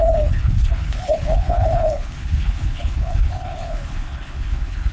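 Doves cooing in repeated phrases of short coos followed by a longer drawn-out coo: a dove call played on a speaker as a lure, with wild doves answering it. Wind rumbles on the microphone throughout.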